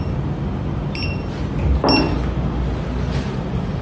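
RT234 OCR document reader beeping three times, short high beeps about a second apart, each marking a read of the ID card's machine-readable zone. A soft thud comes with the third beep.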